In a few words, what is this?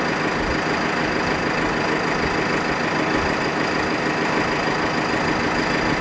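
engine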